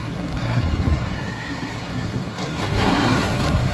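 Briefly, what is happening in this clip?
Four-wheeler ATV engine running as the quad drives in toward the listener.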